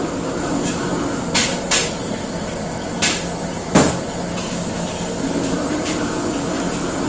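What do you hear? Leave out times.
Restaurant wok station: the extractor hood and gas wok burners running steadily, with several sharp metal clanks of ladle and wok.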